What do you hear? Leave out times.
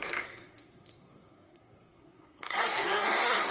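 Small DC motor of a cardboard coin-eating robot piggy bank whirring as it swallows a coin placed on its tongue.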